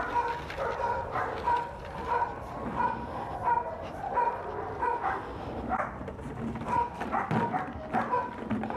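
A dog barking over and over at an even pace, about one bark every two-thirds of a second. A few sharp knocks come in the second half, the loudest near the end, as a plastic jug filled with stones hits the ground.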